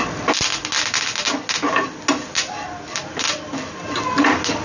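Metal spatula scraping and tapping against a pan while stirring dry-roasting grated coconut, sesame seeds and curry leaves: irregular clicks and scrapes.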